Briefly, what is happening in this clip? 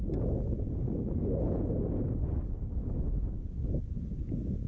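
Wind buffeting a GoPro Hero5 Black's microphone during a slow ski run downhill, a rough, uneven rumbling noise with the skis sliding over snow underneath.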